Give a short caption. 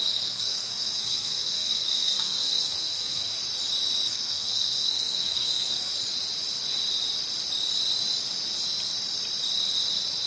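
Dusk chorus of crickets and other insects: several layers of steady, high, evenly pulsing trills going on without a break.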